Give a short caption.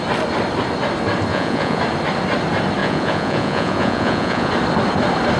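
Union Pacific 844, a 1944 Alco 4-8-4 steam locomotive, approaching under steam.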